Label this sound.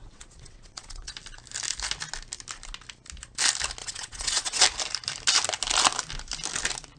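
card pack wrapper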